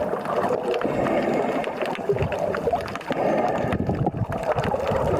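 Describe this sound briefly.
Muffled water sloshing and gurgling around a camera held underwater by a snorkeler.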